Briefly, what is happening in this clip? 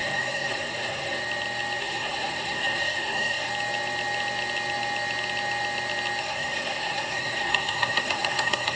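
Seagate Medalist ST31276A IDE hard drive running with a steady spindle whine.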